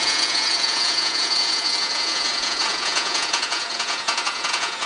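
Cordless drill boring through stainless steel sheet with an HSS twist bit: a steady high whine of the bit cutting. A rattling chatter joins in about halfway through.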